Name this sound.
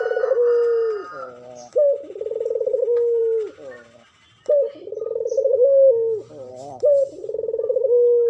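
dove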